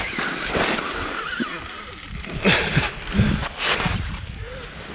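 Ice-fishing rod and spinning reel worked during the fight with a big lake trout: the reel cranking in line, with clothing rustle and a few sharp knocks about halfway through.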